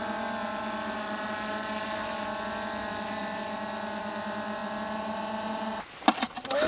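A steady machine hum of several held tones that cuts off suddenly about five and a half seconds in, followed by a few clicks and knocks.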